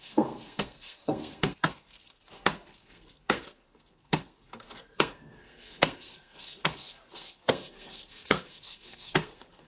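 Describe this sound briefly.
Steady chopping.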